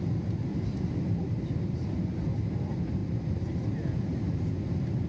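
Cabin noise of a Boeing 777-300ER on final approach with flaps extended: the steady, loud low rumble of its GE90 engines and the airflow, heard from inside the cabin.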